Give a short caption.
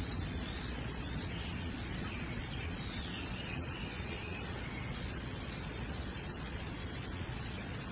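Steady, high-pitched insect chorus, an unbroken buzzing drone with no change in level.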